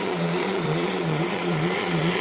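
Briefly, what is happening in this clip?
A turbocharged work stock diesel pickup pulling a sled under full load.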